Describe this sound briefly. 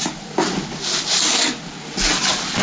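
Rustling and handling noises as fabric is taken out of a parcel: a string of soft knocks and rustles.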